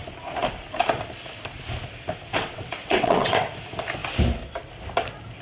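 Irregular handling noise of clicks, knocks and rustles, loudest as a quick cluster of sharp clicks about three seconds in, followed by a dull thump; the upright vacuum's motor is not running.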